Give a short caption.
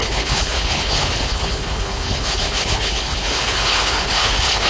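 Paper towel rubbing over a painted board in rapid back-and-forth strokes, wiping wet acrylic paint off the surface.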